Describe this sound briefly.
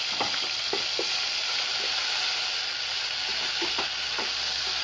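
Ginger-garlic, green chili and cumin paste sizzling loudly in hot oil with whole spices in a steel pot.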